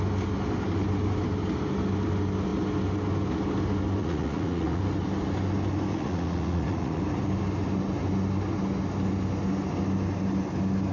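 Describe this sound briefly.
Kubota DC-60 combine harvester running steadily under load as it cuts and threshes lodged rice: a low diesel engine drone that pulses evenly, with the clatter and rush of the harvesting machinery over it.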